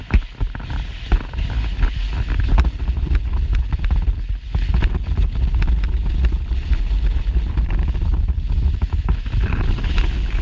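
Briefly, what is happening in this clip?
A board sliding fast down a snow slope, heard from a camera mounted on the board: a continuous loud low rumble of wind and board vibration with the hiss and scrape of the base on snow, broken by a few sharp knocks from bumps.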